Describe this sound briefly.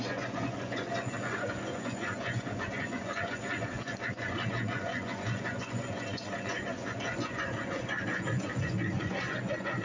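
A belt-driven cast-metal meat grinder running steadily: a motor hum with a rattle as rubbery toy balls are fed in and minced.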